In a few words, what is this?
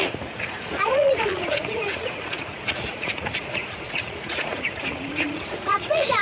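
voice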